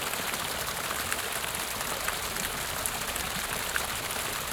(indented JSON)
{
  "title": "haan, neuer markt, stadtbrunnen",
  "description": "wassergeräusche des intervallgesteuerten stadtbrunnens, leichte wind und verkehrsgeräusche\n- soundmap nrw\nproject: social ambiences/ listen to the people - in & outdoor nearfield recordings",
  "latitude": "51.19",
  "longitude": "7.01",
  "altitude": "161",
  "timezone": "GMT+1"
}